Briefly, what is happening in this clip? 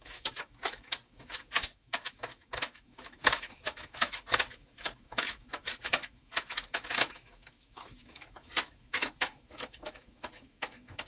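Irregular small clicks, taps and rattles of hands handling cables and parts inside a desktop PC case, routing a cable past a radiator's fans.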